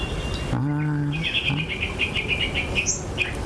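A bird trilling: a rapid run of high chirps, about ten a second, lasting about a second and a half, over a steady low rumble. A short low hum sounds just before the trill.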